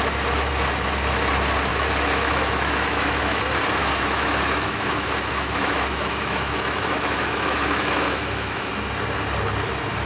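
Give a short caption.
Four-wheel-drive vibratory roller running: a steady diesel engine drone with a strong low hum underneath, shifting a little in pitch now and then.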